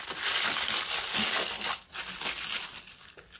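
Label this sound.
cling film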